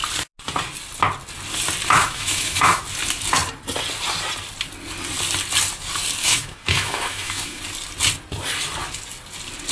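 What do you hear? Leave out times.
Hands kneading a damp, crumbly köfte mixture in a metal bowl: irregular rustling, squishing strokes, with fingers scraping and now and then knocking against the bowl.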